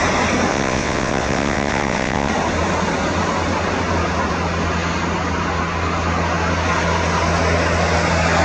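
Jet engines of a taxiing twin-engine regional airliner heard from far off: a steady rushing noise over a low, even hum.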